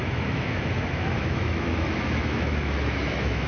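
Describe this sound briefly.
Steady, loud mechanical drone of a running machine, with a constant low hum under an even hiss.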